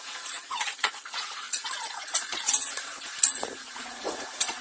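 Scattered sharp clicks and light rattles of small plastic Tamiya Mini 4WD parts and a screwdriver being handled during assembly, about five clicks over the few seconds.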